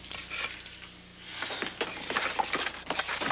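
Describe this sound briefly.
Paper rustling and crinkling, with small irregular clicks and scrapes, as a brown paper bag is handled.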